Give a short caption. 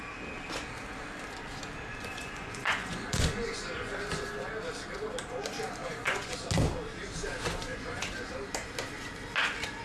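Trading cards and hard plastic card holders being handled, with scattered sharp clicks and taps as the holders knock together and against the table.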